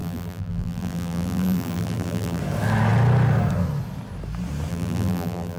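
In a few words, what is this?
diesel pickup engine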